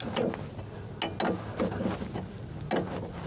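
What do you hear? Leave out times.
Hand wrench working the bottom mounting nut off a semi truck's rear shock absorber: a run of irregular metallic clicks and clinks, some much sharper and louder than the rest.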